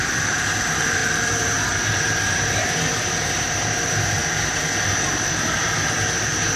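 Single-screw snack pellet extruder running steadily: an even machine drone with a low hum and a steady high whine over it.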